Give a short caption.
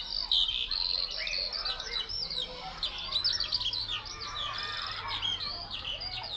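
Many small birds chirping at once: a dense, continuous chatter of short, high calls.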